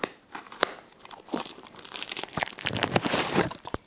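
Plastic wrapping crinkling as it is handled and pulled off a headphone carrying bag, with scattered sharp clicks early on and a busier stretch of crackling in the second half.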